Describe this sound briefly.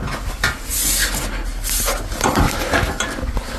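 Footsteps and hands on an aluminium ladder as it is climbed.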